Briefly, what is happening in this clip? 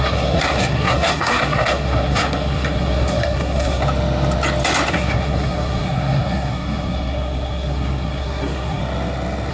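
Diesel engine of a tracked excavator with a log grapple running steadily while the grapple handles pine logs.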